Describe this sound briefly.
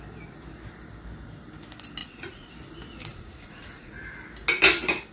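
Slotted metal spatula clinking against a non-stick kadhai with oil in it: a few light clinks.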